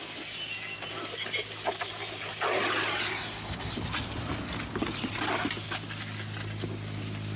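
Water from a hose splashing onto a motorcycle swing arm in a tub of soapy foam: a steady hiss with scattered knocks and clicks, louder for a moment about two and a half seconds in.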